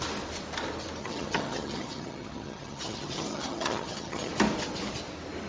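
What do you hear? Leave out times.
An automatic wire ring making machine running: a steady low hum under irregular metallic clicks and rattles.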